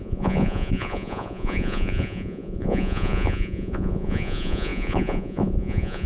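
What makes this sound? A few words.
water splashing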